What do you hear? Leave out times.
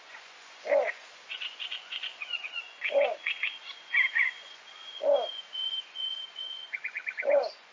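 Little bittern calling.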